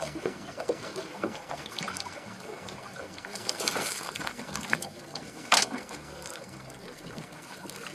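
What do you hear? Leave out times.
Water lapping and sloshing against the side of a small fishing boat.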